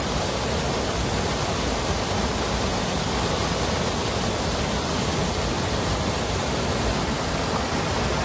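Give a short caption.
Brown stormwater floodwater pouring over a concrete drain step and churning below: a steady rushing of water.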